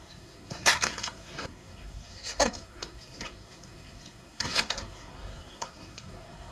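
Glossy paper flyers crinkling and rustling in a cardboard box under a kitten's paws, in a few short crackly bursts.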